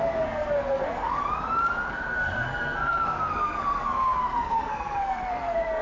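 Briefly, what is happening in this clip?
Police car siren in wail mode.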